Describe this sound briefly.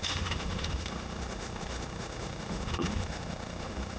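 Bow shots and bowfishing arrows striking the water: three short sounds over a faint steady hum.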